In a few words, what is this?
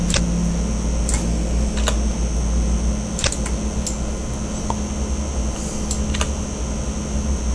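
computer mouse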